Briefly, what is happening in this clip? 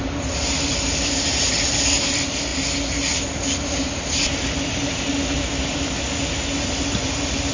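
Steady mechanical hum and rushing noise of rooftop HVAC equipment running, with a few light rubs and knocks as pleated air filters are slid into a package unit's filter rack.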